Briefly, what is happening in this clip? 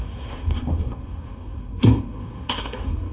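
Items being handled and set down.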